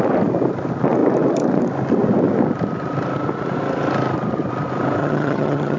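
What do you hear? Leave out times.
Motorbike engine running while under way, its pitch holding fairly steady and wavering slightly.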